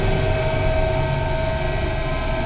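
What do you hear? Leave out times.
Electric commuter train running and slowing.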